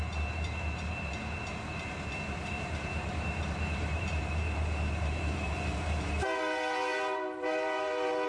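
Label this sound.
freight train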